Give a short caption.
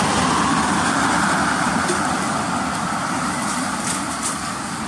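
Steady outdoor background noise with road traffic.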